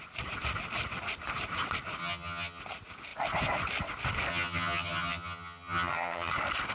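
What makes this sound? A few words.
hand saw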